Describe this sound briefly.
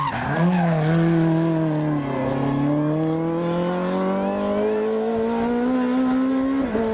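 Toyota rally cars' engines revving hard on a hill-climb run, the note climbing and dropping again and again as they change gear.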